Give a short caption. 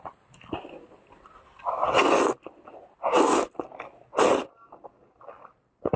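Close-miked eating sounds: slurping soft, oily wide noodles and wet chewing and lip-smacking, as a run of quick mouth noises with a few longer slurps.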